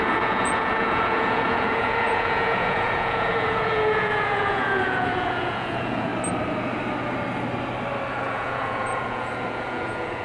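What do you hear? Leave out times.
Twin turbofan engines of a Boeing 777-200 whining steadily as the airliner taxis on the runway.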